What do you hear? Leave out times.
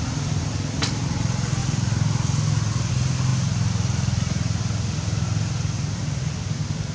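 Steady low outdoor rumble.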